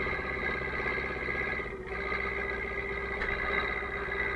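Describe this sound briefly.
DT-75 crawler tractor's diesel engine running steadily under load as the tractor pushes snow with its front blade.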